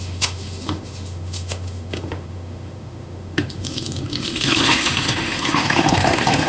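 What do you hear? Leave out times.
Molded paper-pulp egg cartons being torn apart by hand: a long run of short rips and crackles.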